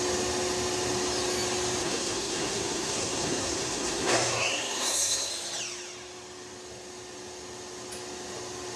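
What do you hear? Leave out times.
Shop vacuum running steadily on the dust port of a Ryobi miter saw.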